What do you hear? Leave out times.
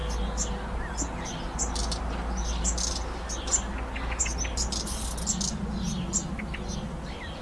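Black redstart fledglings giving short, high begging calls, many in a row at irregular intervals, over a steady low rumble.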